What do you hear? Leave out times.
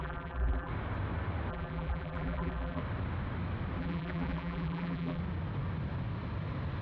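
Boeing B-52H Stratofortress's eight Pratt & Whitney TF33 turbofan engines at takeoff power: a loud, steady roar as the bomber rolls down the runway and lifts off.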